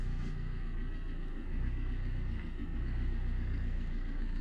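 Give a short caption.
Opel car's engine running steadily, heard from inside the cabin: a low, even rumble.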